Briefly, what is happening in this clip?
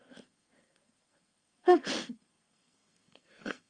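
A person sneezing repeatedly in a hayfever sneezing fit.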